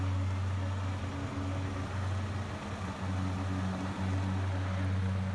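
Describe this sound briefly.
Gas-powered walk-behind lawn mower engine running at a steady speed while cutting grass, a constant low hum.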